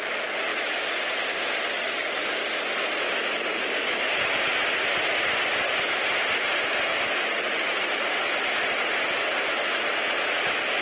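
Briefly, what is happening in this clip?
Rough surf breaking and washing onto the shore: a steady, loud rush of churning waves thick with plastic litter.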